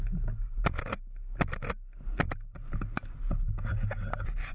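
Camo clothing and gear scraping and rubbing against a body-mounted action camera's housing, with a run of sharp knocks and clicks, the loudest about a second in and twice more shortly after.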